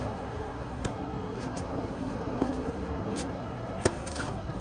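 Tennis ball struck by racket strings: a fainter pop about a second in, then a sharp, loud forehand hit close by about four seconds in, over a steady hum of road traffic.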